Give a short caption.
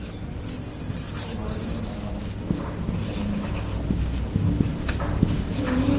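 Marker pen writing on a whiteboard.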